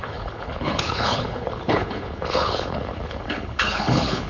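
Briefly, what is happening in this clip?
Kitchen utensils clinking: a spoon knocking and scraping against a dish about half a dozen times.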